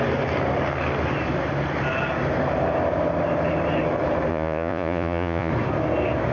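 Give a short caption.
Race truck diesel engines running on a circuit as the trucks drive past, a steady low drone with higher engine notes that rise and fall.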